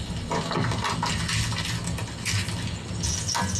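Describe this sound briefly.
Balls of oiled parotta dough being pressed flat and spread by hand on a tabletop: scattered soft, wet slaps and squishes.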